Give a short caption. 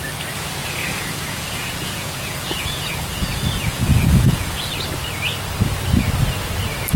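Outdoor ambience with small birds chirping on and off in short calls, and a few short low rumbles.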